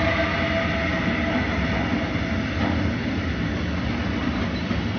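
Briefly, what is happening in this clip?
A train running past, its wheels rumbling and clacking over the rail joints in a steady stream.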